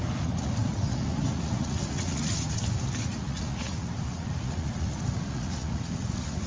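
Steady outdoor background noise: a fluttering low rumble with an even hiss above it, like wind buffeting the microphone, and a few faint ticks.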